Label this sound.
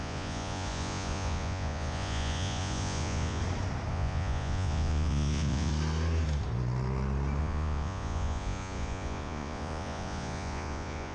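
vehicle siren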